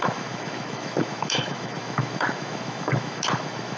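Irregular clicks of a computer mouse, about seven short, sharp clicks spread unevenly across a few seconds.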